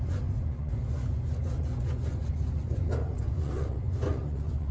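A cloth rag rubbing and wiping across the bare steel underside of a car hood in a few soft strokes, clearest about three to four seconds in, over a steady low rumble.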